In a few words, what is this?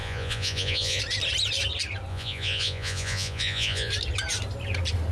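budgerigar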